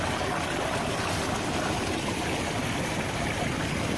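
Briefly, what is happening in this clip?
Steady rushing of a small stream flowing over rocks.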